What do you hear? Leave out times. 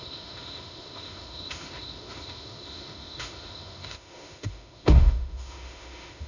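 Crickets chirring steadily over a low hum, with a few faint clicks.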